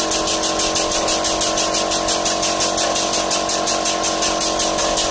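A machine motor running steadily: a constant hum with a fast, even pulsing beat of about four or five a second.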